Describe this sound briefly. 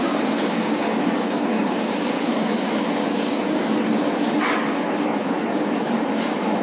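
Steady running noise of an automated big-bag packaging line as a filled bulk bag on a roller conveyor is wrapped in stretch film, with two sharp knocks.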